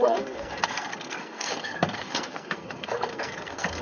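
Child's bicycle rolling along, rattling with many small clicks and ticks, heard from a camera mounted on the handlebars. A child's brief voice sound comes just after the start.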